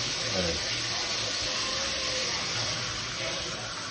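Kitchen faucet running steadily into a stainless steel sink while raw chicken is rinsed under the stream.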